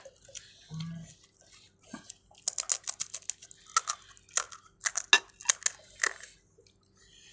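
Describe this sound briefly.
Crisp pani puri shells crackling and crunching as they are cracked open with the thumbs and eaten.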